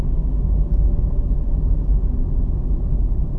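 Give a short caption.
Steady low rumble of a moving car's engine and tyres heard from inside the cabin.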